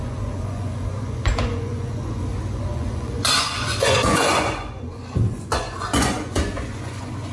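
Stainless steel pots clanking and knocking at the kitchen sink: a single knock, then a burst of clattering about three seconds in, followed by a few lighter knocks.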